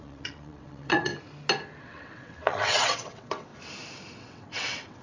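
Metal utensils clinking and scraping against a frying pan as food is lifted out of it: two sharp clinks, then a longer scrape and a shorter one near the end.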